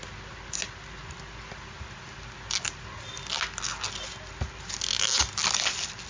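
Clear plastic shrink wrap on a small cardboard box being snipped with scissors and peeled off: scattered crinkles and crackles, with the loudest run of crackling about five seconds in.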